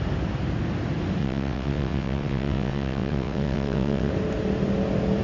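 Diesel locomotive approaching slowly, its engine running with a steady low rumble; a low engine note grows stronger over the last few seconds.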